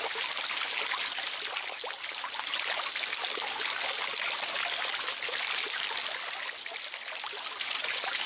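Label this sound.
water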